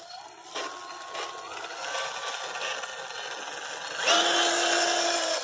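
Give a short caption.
Whine of an RC scale crawler's Fusion 1800kv brushless motor and pinion-and-spur gearing as the truck drives off.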